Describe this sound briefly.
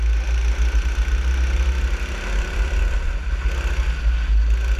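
Go-kart engine running as the kart laps the track, heard from on board.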